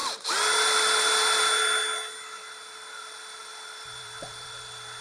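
Cordless drill running a homemade serrated tube cutter into the wing root of a fibreglass RC model to bore out a broken quarter-inch dowel wing pin. It whines steadily, loud with cutting noise for about two seconds, then drops to a quieter steady whir.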